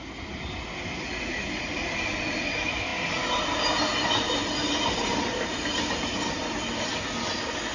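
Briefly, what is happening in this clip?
Sydney double-deck electric train passing and running away along the line, its wheels squealing with steady high tones.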